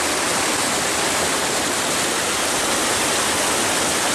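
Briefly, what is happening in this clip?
River water rushing over rocks, a loud steady rush without a break.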